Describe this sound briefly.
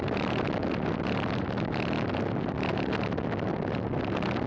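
Wind rushing over the microphone of a camera mounted on a moving bicycle, with the tyres rolling on an unpaved dirt road. Steady rumble dotted throughout with small clicks and rattles.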